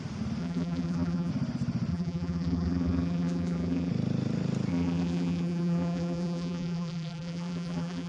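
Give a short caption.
A combustion engine running close by with a fast, even firing pulse.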